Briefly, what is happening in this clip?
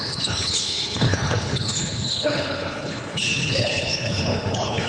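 Basketball game in a large gym: a ball bouncing on the hardwood floor, sneakers squeaking in short high chirps, and players' voices calling out indistinctly.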